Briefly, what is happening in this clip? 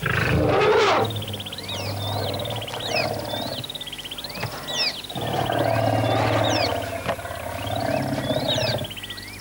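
Lions roaring and snarling in several loud, rough bursts.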